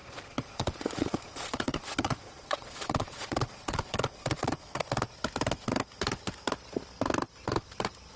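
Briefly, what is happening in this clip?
Hammer stapler (hammer tacker) driving staples through woven house wrap into the wood wall framing: sharp smacks in quick runs of several strikes, with short pauses between runs.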